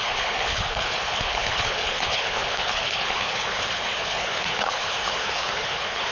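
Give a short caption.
Footsteps along a woodland trail: irregular light crunches and clicks.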